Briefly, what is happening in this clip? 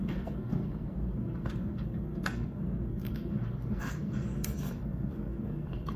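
A person chewing crab meat close to the microphone: irregular short wet clicks and smacks of the mouth, over a steady low hum.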